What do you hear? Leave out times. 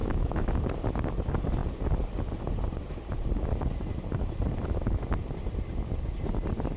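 Express train running at speed, heard from an open coach door: loud wind buffeting the microphone over the rumble of the wheels on the track, with irregular clicks and clatter from the wheels.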